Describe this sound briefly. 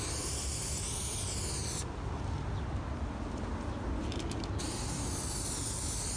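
Aerosol spray-paint can hissing as paint is sprayed onto a wall.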